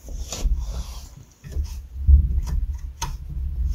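Cloth rubbing and scratching against a window pane as it is wiped with a rag, with a handful of sharp little clicks and taps against the wooden frame.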